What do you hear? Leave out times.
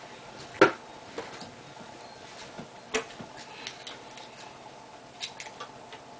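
Small steel packing pieces and a lathe boring bar clicking against each other in the hands: a few sharp, irregular metal clicks.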